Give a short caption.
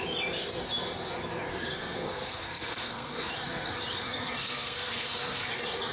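Bees buzzing steadily as they work the flowers of blooming kiwi vines for pollen.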